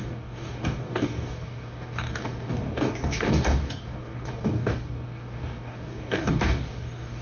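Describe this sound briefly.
Irregular knocks and clatter from hands handling hardware and parts bags on a wooden workbench.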